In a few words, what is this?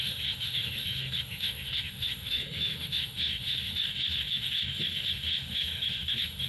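frogs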